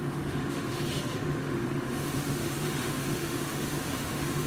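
Water heating toward the boil in a covered stainless steel pot over a gas burner flame: a steady hiss with a low hum, the hiss growing brighter about two seconds in.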